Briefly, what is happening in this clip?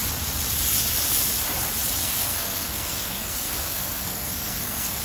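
Coarse sausages sizzling in a frying pan held over a wood fire.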